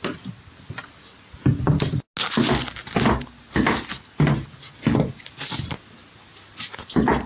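Footsteps, an irregular string of steps roughly a second apart, the louder ones starting about one and a half seconds in, with some rustling.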